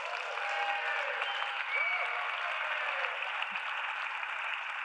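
Large audience applauding, with a few voices calling out over the clapping during the first three seconds.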